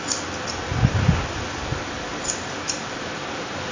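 Grooming shears snipping along the edge of a dog's ear: a few faint, short clicks of the blades, shears the groomer thinks are getting a little dull. A couple of soft low thumps come about a second in.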